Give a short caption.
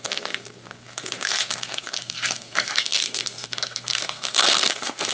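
Foil wrapper of a Pokémon Trading Card Game booster pack crinkling and tearing as it is handled and ripped open.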